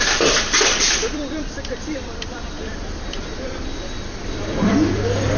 Halmanli, bulgaria - train stop
2 x dpa 6060.
3 July 2022, 22:33